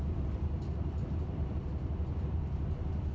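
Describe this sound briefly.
Isuzu Erga city bus's diesel engine running with a steady low rumble, heard from inside the passenger cabin.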